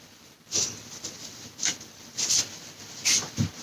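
A person sniffing in short bursts through the nose, about five times, smelling perfume on a paper tester strip.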